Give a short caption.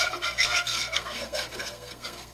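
Metal wire whisk scraping around a nonstick frying pan as it stirs a thick mayonnaise-and-flour paste over heat.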